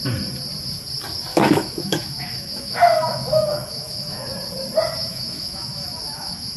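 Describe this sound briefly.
Crickets chirping in a steady high-pitched chorus, with a few sharp knocks and clicks of tools and parts handled on a workbench.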